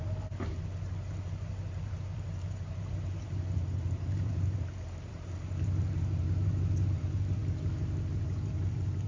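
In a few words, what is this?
car exhaust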